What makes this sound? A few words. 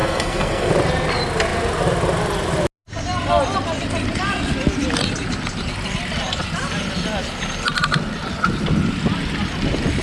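bicycle ride noise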